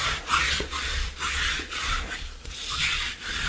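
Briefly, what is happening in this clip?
Sealed cardboard trading-card boxes handled and set down on a table, giving scattered short knocks.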